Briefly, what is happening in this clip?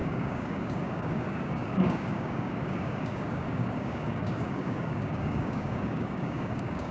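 Heavy rain falling steadily on a flooded street, an even hiss of rain and running water.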